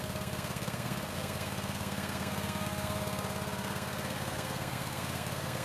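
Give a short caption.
Kohler Courage 26 hp twin-cylinder lawn tractor engine running on only one cylinder because one ignition coil is dead, sounding not quite normal.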